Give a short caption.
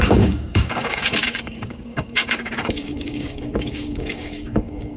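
Crinkling of the plastic packaging around vacuum-packed chicken drumsticks.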